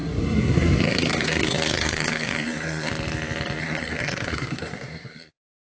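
Vehicle engine running steadily while under way, with rushing wind and road noise. It is a little louder about a second in and cuts off suddenly near the end.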